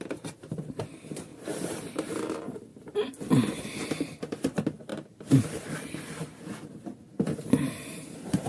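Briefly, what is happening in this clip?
Large cardboard box being turned over and pried at: irregular scraping and scratching of cardboard with scattered light knocks and a few short squeaks, as the box resists opening.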